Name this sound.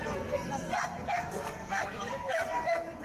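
dog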